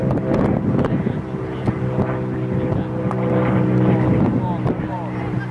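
A steady engine drone holding one even pitch, with a few sharp knocks and voices over it.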